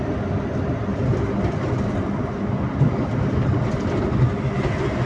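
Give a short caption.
Cabin noise of a sleeper coach under way, heard from the front seat: a steady low engine and road rumble.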